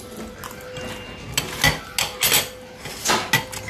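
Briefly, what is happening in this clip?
Metal spoons clinking and scraping against a ceramic bowl of scrambled egg: a string of sharp clinks.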